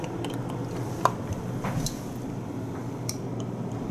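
A few light clicks and taps from a plastic sauce bottle and plastic measuring cup being handled while thick sweet chili sauce is poured, the sharpest a little over a second in.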